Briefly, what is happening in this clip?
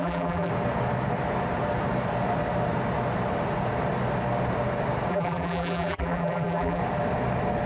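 Steady roar of gas burners in a glassblowing hot shop.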